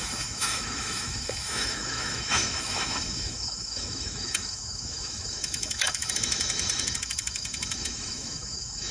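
Steady high chirring of crickets and other night insects, faint and continuous, with a single sharp click about six seconds in.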